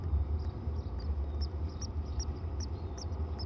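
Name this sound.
bird nestling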